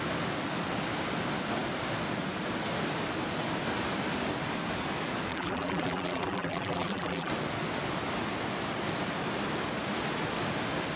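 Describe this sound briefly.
Waterfall and mountain stream rushing through a rocky gorge: a steady, unbroken sound of falling and churning water.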